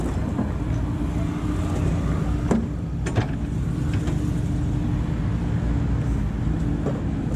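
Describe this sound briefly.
JCB 3DX backhoe loader's four-cylinder diesel engine running steadily under hydraulic load while the backhoe digs and lifts soil.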